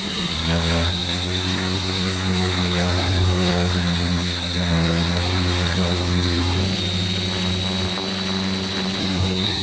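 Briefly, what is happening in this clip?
DJI F450 quadcopter's brushless motors and propellers running, heard from a camera fixed to the airframe: a steady hum with a high motor whine.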